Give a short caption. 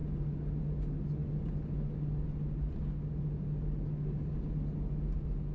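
Steady cabin noise of an Airbus A320 taxiing after landing: engine and cabin hum with a constant low drone and a deep rumble.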